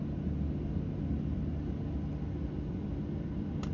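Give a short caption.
Boeing 737-800 with its CFM56-7B turbofans at ground idle, heard inside the cabin: a steady low rumble overlaid with an even hum of several steady tones, while the jet sits still.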